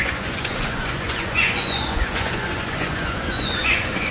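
A bird calling over and over, a short two-part call repeated three times about two seconds apart, above a faint steady background hiss.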